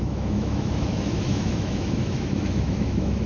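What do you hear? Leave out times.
Vehicle driving along a muddy dirt road.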